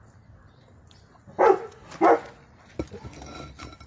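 A dog barks twice, about one and a half and two and a quarter seconds in, a worried bark at the hot metal. A couple of sharp clicks follow near the end.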